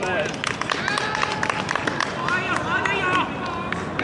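High-pitched voices shouting short calls on a rugby field, with a quick, irregular run of sharp hand claps in the first half.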